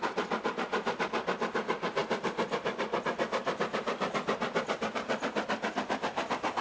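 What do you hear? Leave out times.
Steam locomotive hauling a train of coaches, its exhaust beating in a fast, even rhythm.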